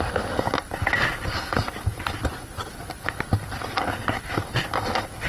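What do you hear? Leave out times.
Footsteps crunching and scuffing on loose gravel and scree, an irregular run of crackles and small clicks.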